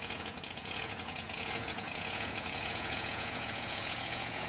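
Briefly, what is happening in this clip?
Drag racing cars' engines revving hard, the pitch rising and falling in a couple of blips.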